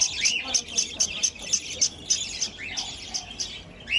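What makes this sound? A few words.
budgerigar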